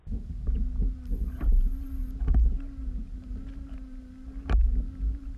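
Muffled underwater audio: a low water rumble with a steady low hum and several dull knocks, the loudest near the end.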